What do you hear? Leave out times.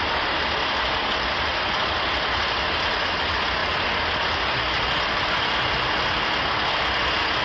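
A large diesel truck engine idling steadily, a low rumble under an even wash of noise that does not change.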